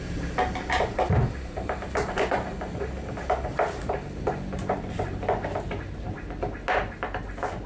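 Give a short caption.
Hand screwdriver work on the top panel of an 18-inch subwoofer cabinet: scattered clicks, scrapes and knocks.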